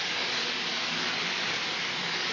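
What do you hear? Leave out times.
N-scale model trains running on the layout's track: a steady even rushing noise of wheels on rails, with a faint motor hum that shifts in pitch.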